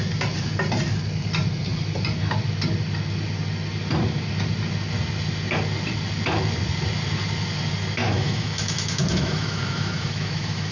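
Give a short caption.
Wooden spatula stirring and scraping spice paste thinned with chicken stock in a small stainless-steel saucepan over a gas flame, with a soft sizzle.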